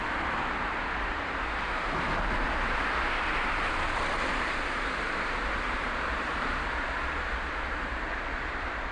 essen, berne street, traffic tunnel
inside a traffic tunnel - the tube reflection of the passing traffic in the early afternoon
Projekt - Klangpromenade Essen - topographic field recordings and social ambiences
Essen, Germany